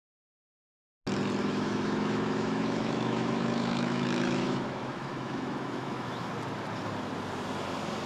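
After about a second of silence, a steady engine drone cuts in abruptly. A little past halfway the drone gives way to a broad, steady rush of outdoor noise.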